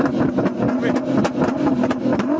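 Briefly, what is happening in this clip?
Nissan GT-R's twin-turbo V6 revving while parked.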